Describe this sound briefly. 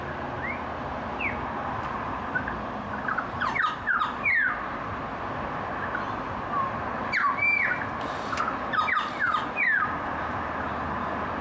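A family group of currawongs calling together: clusters of short notes that slide up and down in pitch.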